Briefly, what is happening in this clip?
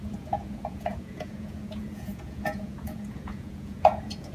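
Spatula scraping diced tomatoes out of a metal can into a plastic freezer bag.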